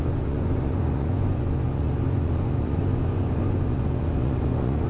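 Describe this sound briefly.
2006 Ducati Monster 620's air-cooled L-twin engine running at a steady cruising speed, its pitch holding even with no revving, under a constant rush of wind and road noise.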